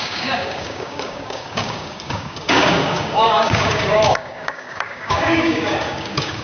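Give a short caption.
Players shouting in a large, echoing sports hall, with sharp knocks of a basketball bouncing on the wooden court floor.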